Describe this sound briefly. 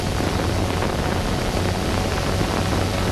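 Multirotor drone's motors and propellers buzzing steadily, with wind rushing over the camera's microphone.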